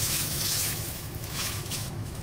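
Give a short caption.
Plastic cling film rustling and crinkling as it is peeled back from a sheet of puff pastry and the pastry is smoothed flat on it.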